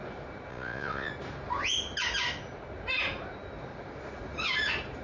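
Alexandrine parakeet calling: a soft whistled chirp about half a second in, then a run of short, harsh squawks, a quick cluster around one and a half seconds in, another a second later and one more near the end.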